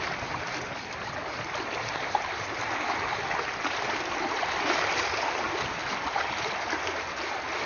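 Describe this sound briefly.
Small sea waves lapping and washing against a rocky shoreline, a steady wash of water with a couple of brief sharp clicks.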